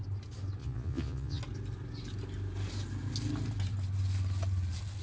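Close-up eating sounds: chewing and small wet clicks as boiled cow head meat is chewed and pulled apart by hand, over a steady low hum.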